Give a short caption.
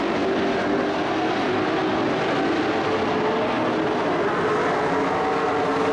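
Dirt-track stock trucks racing in a pack, several engines running hard at once, their pitches overlapping and rising and falling as they go around the oval.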